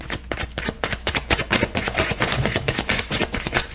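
A deck of oracle cards shuffled by hand: a quick, irregular run of soft card clicks, several a second.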